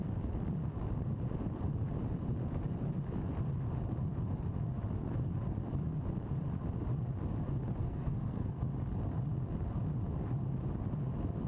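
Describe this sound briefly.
Steady wind rumble on a seatpost-mounted action camera's microphone as a road bike descends at about 50 km/h, mixed with road noise.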